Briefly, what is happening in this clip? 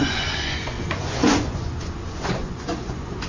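Handling noise as the phone camera rubs against clothing: a soft fabric rustle.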